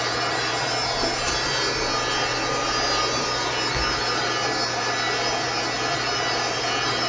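Heat gun running steadily, its blower making an even whirring rush while it warms the phone's screen to loosen the adhesive.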